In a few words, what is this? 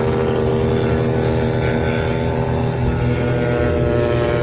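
model airplane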